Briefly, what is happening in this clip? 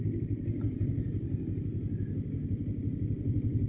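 CFMoto NK motorcycle engine idling steadily, a low, even rumble of firing pulses.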